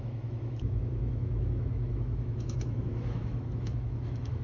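A few light clicks of small ignition parts being handled on a workbench, over a steady low hum.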